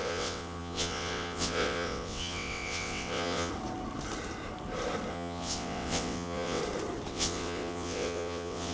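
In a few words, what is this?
footsteps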